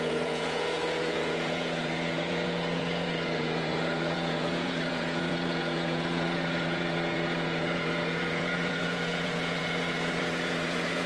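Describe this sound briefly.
Ventrac 4520Z compact tractor's engine running steadily while it drives the KC180 stump grinder.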